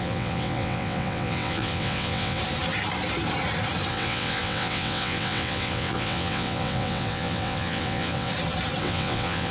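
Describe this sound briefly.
Chicken livers, onions and garlic sizzling steadily in a frying pan, stirred with a black plastic slotted spatula.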